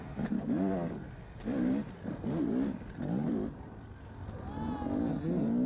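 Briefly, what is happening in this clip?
Enduro motorcycle engine heard from the rider's helmet, revved in repeated short bursts.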